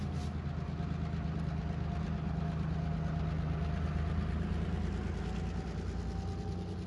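Several diesel locomotives passing close below, their engines running with a steady low drone and a faint whine above it. The sound swells as the units go by and eases off near the end.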